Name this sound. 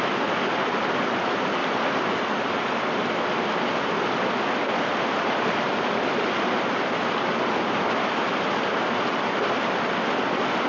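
river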